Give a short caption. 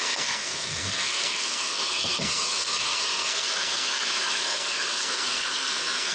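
Sausage and onions sizzling in a hot pan, a steady hiss, while a spatula stirs them.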